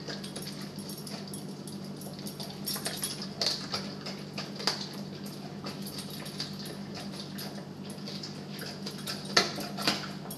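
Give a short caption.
American bulldog chewing a twisted bully stick: irregular wet gnawing, with short clicks and crunches of teeth on the chew.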